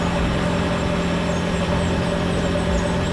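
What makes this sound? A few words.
hum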